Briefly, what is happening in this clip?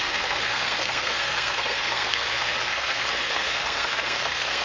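Water pouring steadily in an aquaponics system, a tank that has filled to the top spilling over.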